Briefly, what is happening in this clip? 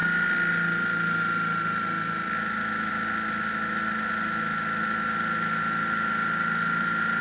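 BMW R1150GS's boxer twin engine running loudly and steadily.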